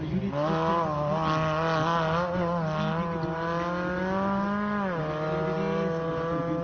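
Off-road 4x4 race vehicle's engine held at high revs under hard throttle, its pitch wavering up and down, then dropping about five seconds in as the revs fall.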